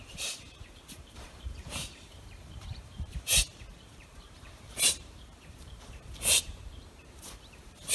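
A taekwondo practitioner's sharp breath exhalations, one with each move of the pattern Cheonji Tul: six short hissing bursts about a second and a half apart.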